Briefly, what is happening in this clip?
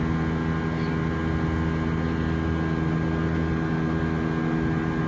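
Airbus A319 jet engines and airflow heard inside the cabin in flight: a steady drone with several constant hum tones over an even rush of noise.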